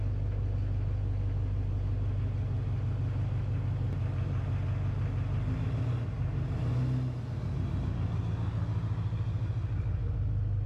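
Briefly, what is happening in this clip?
Chevrolet pickup's Duramax diesel V8 running as the truck is driven at low speed, turned around and backed in. The engine note swells briefly a couple of times.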